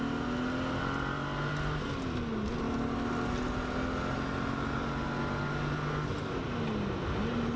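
Golf 2's turbocharged VR6 engine pulling hard under acceleration, heard from inside the cabin. Its note drops sharply twice, about two seconds in and again near the end, as the driver changes up a gear.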